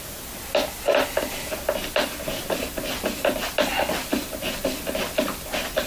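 3 mm hex driver turning the engine-mount screws into the firewall's blind nuts: a run of small, irregular clicks and scrapes, the sharpest about one and two seconds in.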